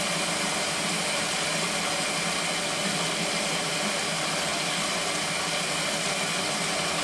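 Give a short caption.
Kuppet twin-tub portable washer running: a steady motor hum with a constant mechanical drone and noise that holds at the same level throughout.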